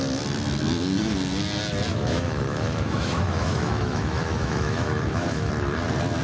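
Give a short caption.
Off-road motorcycle engine revving, its pitch rising and falling again and again.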